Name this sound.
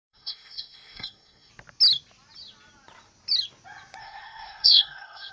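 white-eye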